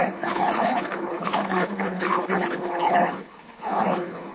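Electric food processor running with a steady motor hum while its blade chops peppers into a paste, with uneven whooshing and rattling from the chopped pieces. It cuts out for a moment about three and a half seconds in and starts again.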